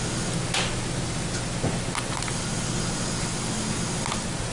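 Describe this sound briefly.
A handful of sharp, isolated clicks, several in close pairs, over a faint low hum.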